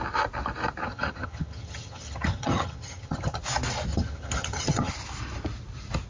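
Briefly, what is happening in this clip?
Paper rustling and crinkling as a folded paper pocket is glued and pressed together by hand, with scattered light clicks and taps.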